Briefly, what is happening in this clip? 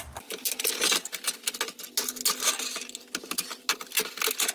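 Rapid, irregular small metal clicks and taps as parts of a tin Rayo Pony No. 21 kerosene lantern are worked loose by hand, with a faint steady hum behind.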